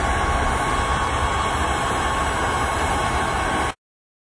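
Wagner heat gun running steadily, its fan blowing hot air onto a kayak's plastic hull to darken and rejuvenate the sun-faded plastic. The sound cuts off suddenly near the end.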